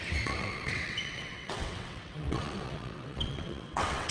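Badminton rally: several sharp racket-on-shuttlecock hits about a second apart, with short high squeaks of court shoes on the floor between them.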